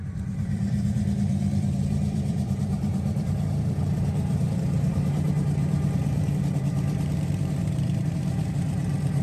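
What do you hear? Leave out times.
Vehicle engines running at a drag strip.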